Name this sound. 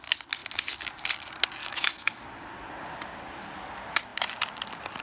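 packaging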